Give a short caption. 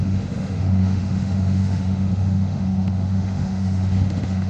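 Kubota rice combine harvester's diesel engine running steadily, a low even hum.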